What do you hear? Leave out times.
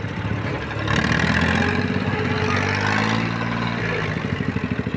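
Engine of a log-laden E-taen farm truck working under load as it sets off.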